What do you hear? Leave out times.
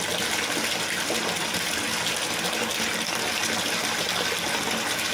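Water running steadily into a bathtub from the tap: a constant, even rush with a faint low hum beneath it.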